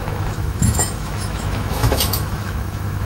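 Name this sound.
metal jingle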